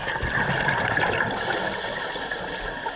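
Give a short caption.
Scuba diver breathing through a regulator underwater.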